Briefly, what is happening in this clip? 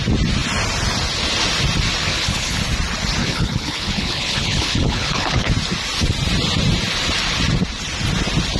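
Wind buffeting the microphone in uneven gusts, over small waves washing onto a sandy shore.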